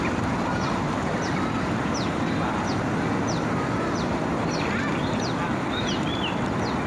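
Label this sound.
bird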